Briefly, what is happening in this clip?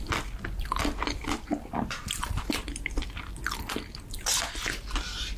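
Close-miked eating sounds of a person chewing and biting chocolate cake and ice cream.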